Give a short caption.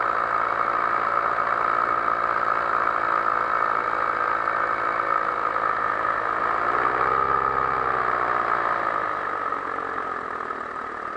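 Powered paraglider's backpack engine and propeller running steadily in flight.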